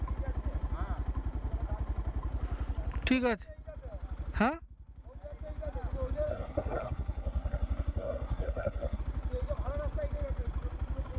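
Motorcycle engine running at low road speed with an even pulsing beat. It eases off about four and a half seconds in, then picks up again.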